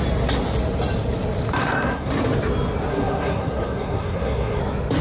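Metal spatula scraping and clanging against a wok during stir-frying, over a steady hiss from the gas burner and frying. There are loud metal clangs about two seconds in and again near the end.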